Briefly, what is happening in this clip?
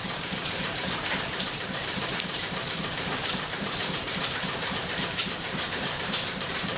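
Steam-driven overhead line shaft and flat belts running the shop's machinery: a steady mechanical clatter and whir.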